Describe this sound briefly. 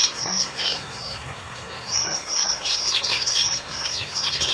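Bar-winged prinia (ciblek) singing vigorously: a rapid, high-pitched run of sharp chirps and repeated downward-curving notes in quick phrases, broken by short pauses.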